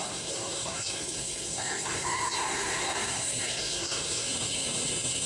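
Rooster crowing, drawn-out calls that rise, hold and fall, over a steady high buzz of insects. A short thin high chirp repeats about every second and a half.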